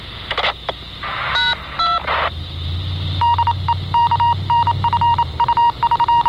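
Railroad radio scanner giving short bursts of static and a few touch-tone beeps. About halfway through comes a rapid run of short, high dialing beeps.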